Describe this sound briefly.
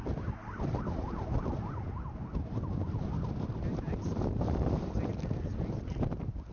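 Strong wind buffeting and rumbling on a camcorder microphone.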